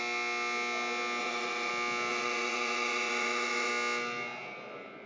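Gym scoreboard horn sounding one long steady tone that stops about four seconds in and dies away, the horn that ends a period of play.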